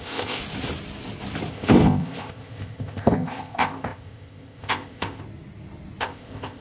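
Oyster shells clacking and scraping against a wire grill grate as they are picked up and set down: a scatter of sharp clicks, with one heavier clatter about one and a half seconds in.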